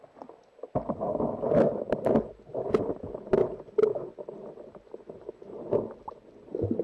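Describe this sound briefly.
Muffled underwater gurgling and sloshing from a spearfisher's movements, with irregular knocks and clicks.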